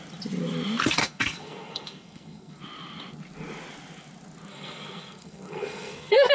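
Wheezy, breathy laughing from a person, then a loud burst of rapid, high-pitched laughter near the end.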